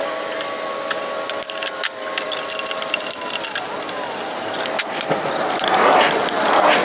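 Quick run of light metallic clicks and clinks from a wrench and loosened bolts as the sheet-metal shroud comes off a small Kohler engine, played back sped up.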